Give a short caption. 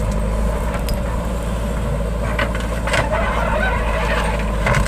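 JCB 3DX backhoe loader's diesel engine running steadily while the backhoe arm dumps, swings and digs.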